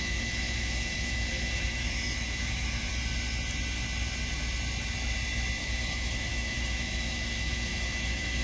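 A steady low hum with a thin high whine over it, unchanging and with no distinct events.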